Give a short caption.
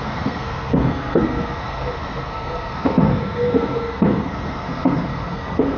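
Distant aerial firework shells bursting: an irregular run of muffled booms, several coming in quick clusters, over a steady background hum.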